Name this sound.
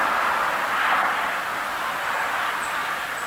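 road traffic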